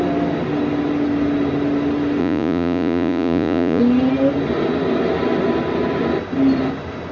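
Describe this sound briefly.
A patient's voice, a few weeks after voice feminization surgery, holding a vowel during a laryngeal scope exam.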